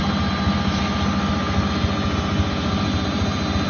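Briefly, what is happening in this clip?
Bendix BIW 103W front-loading washing machine on a spin-only cycle, its drum motor running with a steady hum and a faint high whine.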